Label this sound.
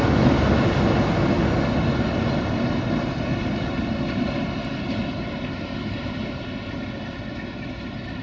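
diesel locomotive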